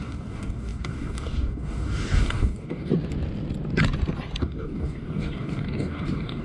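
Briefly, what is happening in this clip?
Steady low wind rumble on the microphone aboard a fishing kayak, with scattered clicks and knocks of gear being handled.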